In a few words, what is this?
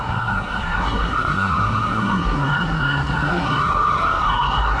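siren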